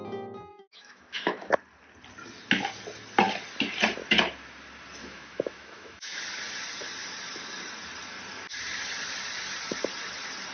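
A few clinks and knocks of a bowl and kitchen utensils, then a steady sizzle of ground beef frying in an aluminium wok on a gas stove, which gets louder partway through.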